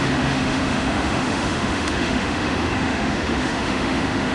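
Freight train of flatcars stacked with waste containers rolling past: a steady noise of wheels running on the rails.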